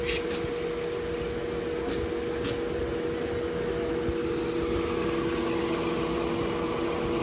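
Car engine idling with a steady two-note hum, and a couple of brief high hisses, one just under half a second in and another about two and a half seconds in.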